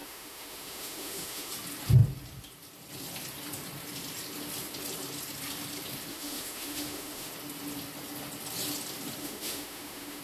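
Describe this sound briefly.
Kitchen tap running into a stainless-steel sink while something is rinsed by hand under it. Three sudden dull knocks sound against the sink.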